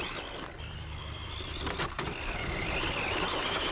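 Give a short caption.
Carisma M48S 1/8-scale electric RC rally car driven hard on dirt: the whine of its brushless motor rises and falls again and again with the throttle, over a steady rushing noise.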